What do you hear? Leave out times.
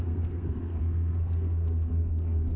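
Steady low rumble of wind and road noise on an action camera riding on a moving bicycle.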